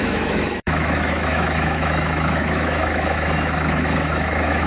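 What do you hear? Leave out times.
Borewell drilling rig and its air compressor running steadily: a low engine hum with a high, steady whine.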